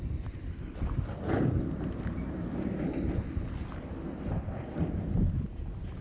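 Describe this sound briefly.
Wind buffeting the microphone over footsteps on a gravel track.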